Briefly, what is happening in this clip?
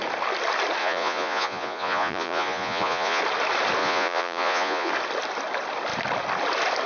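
Water rushing and splashing along the hull of a sailing kayak moving fast through choppy waves, with wind gusting on the microphone now and then.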